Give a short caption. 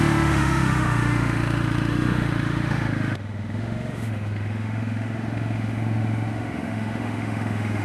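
Yamaha Grizzly ATV engine running as it drives close by, its pitch rising and falling with the throttle.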